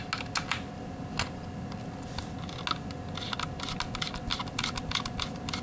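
A hand screwdriver driving screws through a Mac Pro drive sled into the bottom of an Icy Dock drive adapter: irregular small, sharp clicks and ticks of the bit, screw and metal sled. A few loud clicks come near the start, then quicker, lighter clicking through the second half.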